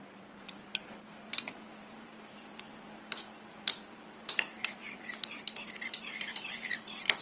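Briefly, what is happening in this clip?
Metal spoon clinking and scraping against a small bowl while stirring cornflour and water into a slurry.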